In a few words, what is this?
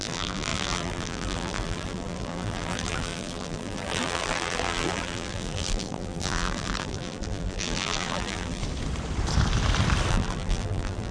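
wind and waves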